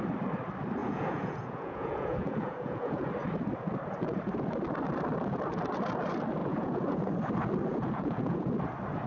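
Jet airliner's engines roaring as it passes, a loud steady roar, mixed with wind buffeting the microphone.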